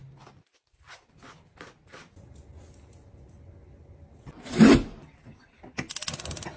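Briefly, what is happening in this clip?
Close-up handling sounds of unboxing: scattered clicks, taps and scrapes of cardboard packaging and plastic lids and containers.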